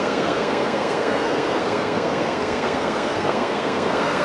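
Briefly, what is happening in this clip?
Steady rush of churned harbour water and wind as a large container ship's stern slides close past, its wake washing through the channel.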